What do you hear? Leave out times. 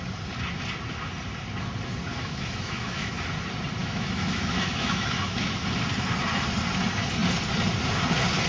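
Steam-hauled freight train, a Chinese 2-8-2 steam locomotive with a long rake of open wagons, approaching and growing steadily louder as it draws near.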